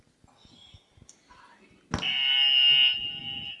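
Quiz buzzer sounding once: a steady tone that starts suddenly about two seconds in and holds for nearly two seconds, signalling a contestant buzzing in to answer.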